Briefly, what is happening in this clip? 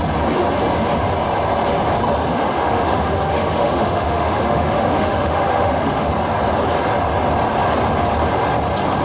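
ED9E electric multiple unit running at speed, heard from inside a passenger car: a steady rumble of wheels on rails with an even hum.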